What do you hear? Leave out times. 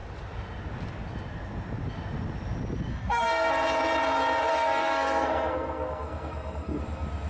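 EMD SD40-2 diesel locomotive sounding its multi-tone air horn in a long, long, short, long pattern, the grade-crossing warning, over the low rumble of its 16-cylinder two-stroke diesel engine. After the horn, the train's freight cars roll past on the rails.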